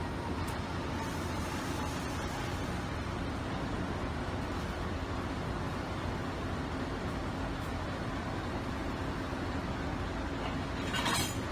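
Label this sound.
diesel locomotive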